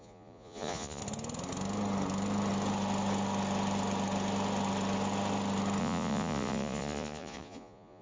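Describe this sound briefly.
Yard Machines push mower's small engine, warm, started without priming.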